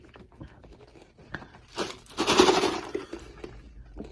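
Drink slurped from a nearly empty foam cup, with a rough slurp lasting about a second, starting about two seconds in, and small mouth clicks before it. The cup is running dry.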